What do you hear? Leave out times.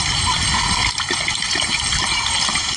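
Lions lapping water as they drink, a quick, uneven run of short wet laps.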